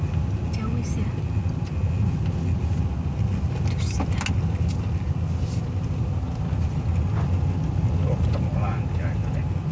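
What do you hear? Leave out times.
Car interior noise while driving: a steady low rumble of engine and tyres on the road, with scattered light clicks and rattles from the cabin.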